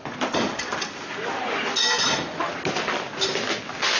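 A series of short clinks and knocks as moving straps with metal buckles are handled, the loudest cluster about two seconds in.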